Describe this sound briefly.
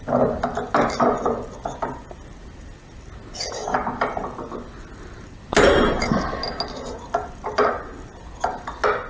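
Hammer striking a steel punch to knock an inner bearing out of a Harley-Davidson five-speed transmission drive gear held in a vise.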